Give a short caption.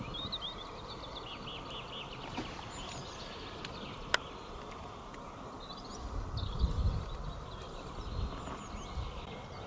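Songbirds singing and calling in repeated short chirping trills over a faint steady background hiss. Two sharp clicks and two brief low rumbles break in.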